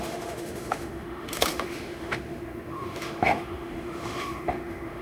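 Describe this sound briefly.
Plastic gold pan being swirled and tilted in a tub of water to wash off pay dirt: faint water sloshing with scattered clicks of gravel and small stones knocking in the pan, over a steady low hum.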